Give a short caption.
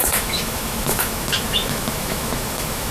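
Budgies scratching and tapping about on hard surfaces.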